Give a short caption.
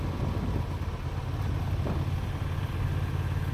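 Honda XL750 Transalp's parallel-twin engine running steadily as the motorcycle rides along a lane, a low even drone.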